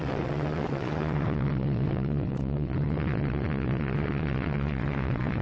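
Motorboat engine running steadily as the boat cruises, a low steady hum, with wind buffeting the microphone; it grows a little louder about a second in.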